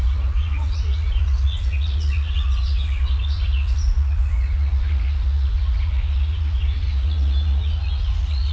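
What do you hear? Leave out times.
Songbirds chirping and singing in short, varied phrases over a steady low rumble.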